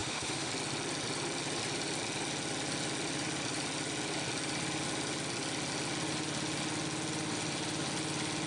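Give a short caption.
Small 100cc single-cylinder engine of a Chinese quad ATV idling steadily just after being started, freshly fitted with a new carburettor.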